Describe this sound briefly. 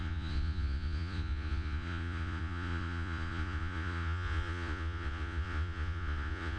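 Motorcycle engine running steadily while riding, heard from on the bike with steady wind rush over the microphone.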